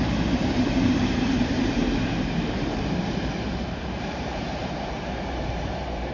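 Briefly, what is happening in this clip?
Class 37 diesel locomotive passing close by with its train: engine and wheels on the rails.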